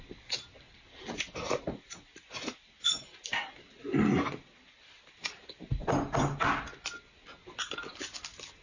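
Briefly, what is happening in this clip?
Close-up eating sounds: wet chewing and lip smacking with many sharp clicks and light taps of bowls and utensils.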